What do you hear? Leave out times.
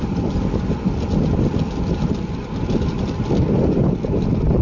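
Wind buffeting the microphone of a camera on a moving bicycle: a continuous low, gusting rumble, with a few faint ticks over it.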